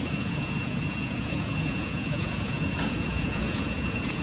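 Steady low rumble with a constant high-pitched whine over it, unbroken throughout.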